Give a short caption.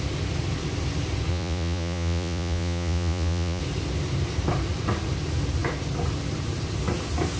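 Stir-fry sizzling in a wok over a steady rushing noise.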